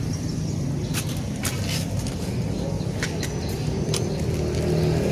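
A steady low motor hum, with a few short clicks scattered through it.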